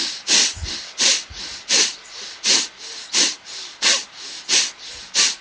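Kapalabhati (fire breathing): a woman's short, forceful exhalations through the nose, driven by sharp contractions of the belly, repeated in an even rhythm of about three every two seconds, with the in-breath happening passively and near silently between them.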